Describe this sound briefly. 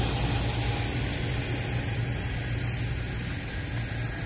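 Steady low engine hum that slowly fades.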